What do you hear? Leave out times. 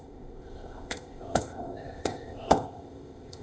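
Computer keyboard keystrokes.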